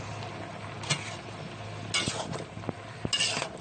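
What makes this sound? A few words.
spatula stirring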